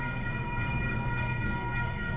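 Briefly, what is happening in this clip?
Union Pacific intermodal freight train rolling through a grade crossing, its wheels rumbling, while the crossing bell rings steadily.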